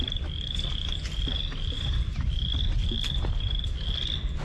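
Chorus frogs calling: a steady run of short, repeated trills, two or three a second and overlapping, that stop shortly before the end as the frogs fall silent at someone's approach.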